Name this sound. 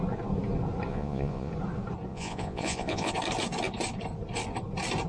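ratchet wrench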